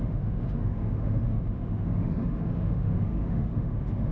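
A Volkswagen car being driven along a road, heard from inside the cabin: a steady low rumble of engine and road noise.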